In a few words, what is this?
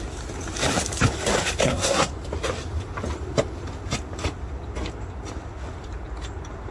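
footsteps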